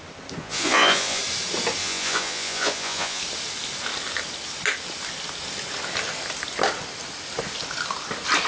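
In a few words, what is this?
ladle and wok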